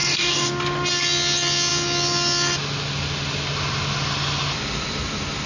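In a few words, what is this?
planer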